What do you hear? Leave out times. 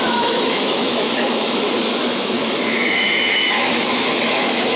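Hurricane simulator's blower driving a loud, steady rush of wind through the booth, with a thin high whine on top.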